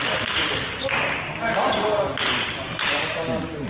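Celluloid-style table tennis ball knocking sharply off bats and the table during a rally, a string of quick clicks about half a second apart that thin out toward the end, with voices murmuring in the background.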